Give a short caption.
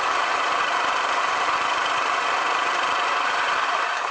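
Milling machine running a 3/8-inch end mill, cutting a trough into an aluminum jig block.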